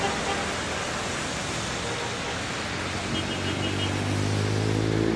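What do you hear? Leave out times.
Road traffic in rain: a steady rush of rain and wet road noise.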